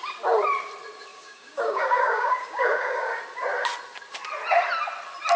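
A pack of hunting hounds giving tongue, baying and yelping in repeated bursts of overlapping cries, the cry of hounds working wild boar. There is a quieter lull about a second in.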